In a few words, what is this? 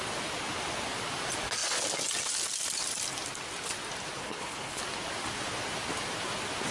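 glass impact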